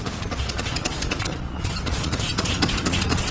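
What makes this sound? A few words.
spray bottle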